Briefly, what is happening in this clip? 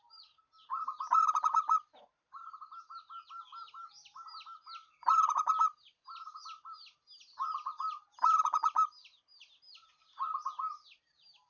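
Zebra dove (perkutut) cooing.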